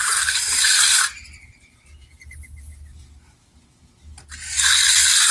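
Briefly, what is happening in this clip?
Hand trowel stroked across the surface of wet, freshly poured concrete.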